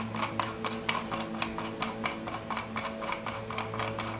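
Front cover of a Celestron StarSense AutoAlign camera being screwed down by hand: a quick, even run of small ticks and rubs, about five a second, as the cover turns on its threads.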